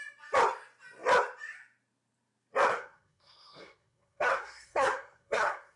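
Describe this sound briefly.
Rhodesian ridgeback barking.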